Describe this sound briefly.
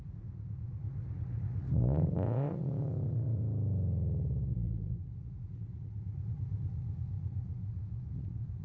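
Naturally aspirated Subaru Impreza flat-four engine starting through a large single-tip exhaust.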